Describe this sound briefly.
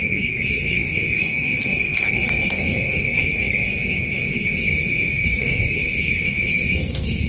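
Night insects, such as crickets, trilling steadily: a continuous high-pitched drone with a fast, even pulse.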